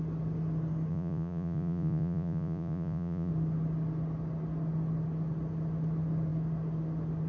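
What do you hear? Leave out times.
Cabin drone of a small twin-turboprop airliner in climbing flight: a steady low propeller and engine hum, with a higher overtone that pulses slowly in and out.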